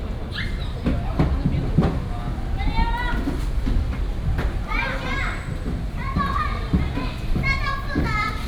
大同公園, Datong Dist., Taipei City - in the Park
in the Park, Child, The plane flew through, Traffic sound
Taipei City, Taiwan